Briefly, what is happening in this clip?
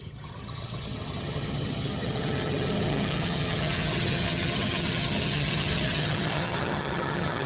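Bizon Z056 combine harvester running steadily while unloading grain through its auger into a trailer beside a tractor.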